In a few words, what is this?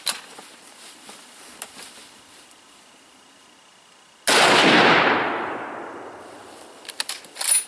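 rifle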